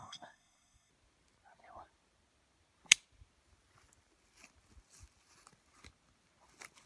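A single sharp, loud click a little over two and a half seconds in, with a brief low voice at the start and scattered faint ticks and rustles after it.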